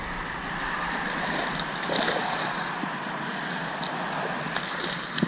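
A hooked peacock bass being reeled in on a light spinning outfit: reel winding, then short splashes as the fish thrashes at the surface near the end, over a steady background hiss.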